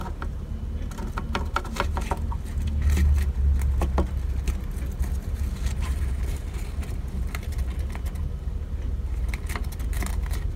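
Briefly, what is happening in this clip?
Hamster chewing a cicada.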